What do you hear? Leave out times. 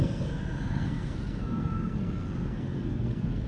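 Motor vehicle on the move: a steady, loud rumble of engine and wind or road noise.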